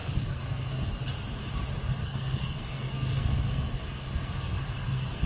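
Diesel engines of semi trucks idling, a steady low drone.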